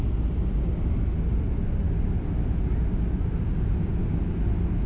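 Loud, steady low rumble of the falls and churning whitewater, with wind buffeting the microphone.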